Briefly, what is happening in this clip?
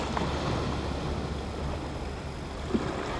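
Sea surf washing and breaking against the rocks just below, with wind rumbling on the microphone.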